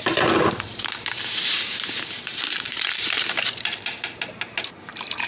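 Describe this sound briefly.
Kitchen clatter of dishes and utensils.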